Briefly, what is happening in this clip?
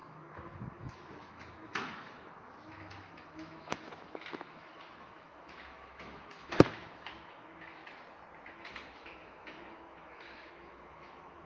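Caterwil GTS3 tracked stair-climbing wheelchair descending stairs and manoeuvring on the landing: a faint steady electric drive hum with irregular knocks and clicks.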